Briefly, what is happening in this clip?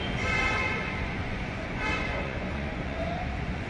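Street traffic with vehicle horns honking over a steady low rumble.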